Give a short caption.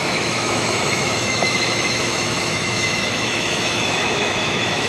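Hydraulic power pack of a TCM-MC160 scrap metal baler running: a steady motor hum under a pump whine whose pitch and strength shift several times as the rams compress and push out a bale of scrap cans.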